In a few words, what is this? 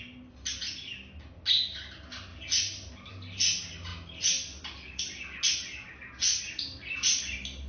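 budgie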